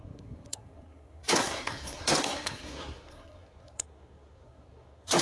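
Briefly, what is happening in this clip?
Semi-automatic rifle fire from an AR-15-style rifle (Bravo Company RECCE).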